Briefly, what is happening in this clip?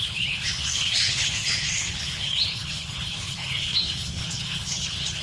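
Birds chirping in many short, scattered high calls over a steady low rumble.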